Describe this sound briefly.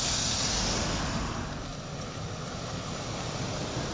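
Icy street sounds.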